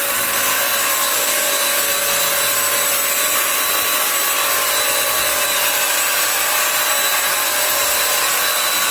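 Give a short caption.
Bissell CrossWave Pet Pro wet-dry vacuum and mop running while it is pushed across a hard floor: a steady motor whine over a rushing hiss of suction and brush roll, holding the same pitch and level throughout.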